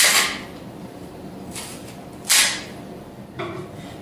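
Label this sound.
mallet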